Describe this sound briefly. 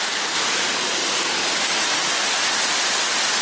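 Mountain waterfall rushing: a loud, steady wash of falling-water noise.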